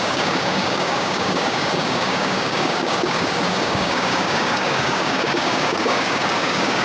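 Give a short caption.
Steady rush of running stream water.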